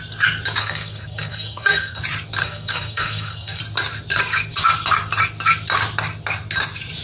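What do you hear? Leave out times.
Metal spoon clinking and scraping against a ceramic bowl and the rim of a steel pot, many quick taps with short ringing.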